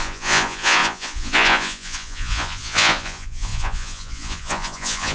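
Wooden boards being scrubbed and handled: irregular short scraping strokes, with one sharp knock about two and a half seconds in.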